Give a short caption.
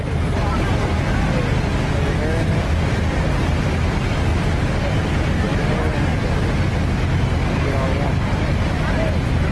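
Steady, loud low rumble of a tour boat under way near the falls, with passengers' indistinct chatter over it.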